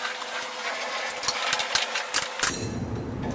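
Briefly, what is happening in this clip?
Hand tools and steel suspension and brake parts clicking, rattling and clinking while they are fitted and bolted back onto a front wheel hub.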